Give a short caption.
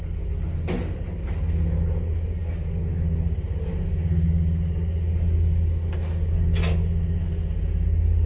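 A 1979 ZREMB two-speed traction elevator car setting off and riding upward.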